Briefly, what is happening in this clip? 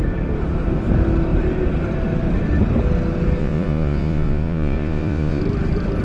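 Motorcycle engine running steadily while riding slowly, with a steady low rumble of wind and road noise on the mic.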